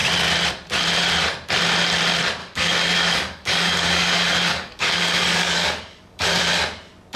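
Small electric hand blender with a mini chopper bowl, its motor run in short pulses, about eight bursts of under a second each with brief pauses, as it chops raw chicken breast, bread and spices into a paste.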